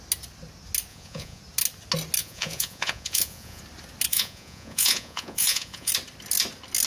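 Irregular sharp metallic clicks of hand tools working on bolts, a 17 mm spanner and socket ratchet tightening them down. The clicks are sparse at first and come faster in the second half.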